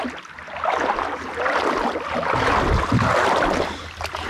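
Shallow water sloshing and splashing in uneven swells as someone wades and a landing net is drawn through it.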